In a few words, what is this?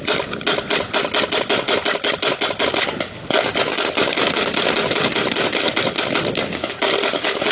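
paintball marker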